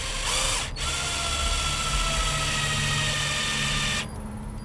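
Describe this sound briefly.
Cordless drill driving an iGrip ST25R traction stud into a pre-drilled snowmobile track.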